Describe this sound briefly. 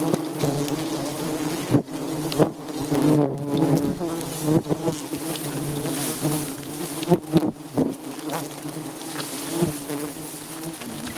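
A large swarm of giant honeybees buzzing in a dense, unbroken drone close around the microphone, with frequent sharp ticks. The bees are agitated and defensive, stirred up by the harvest of their nest and stinging the harvesters.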